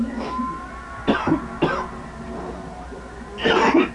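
A man coughing, about five harsh coughs in short fits, the two loudest near the end: a smoker's coughing after hits of cannabis from a bubbler.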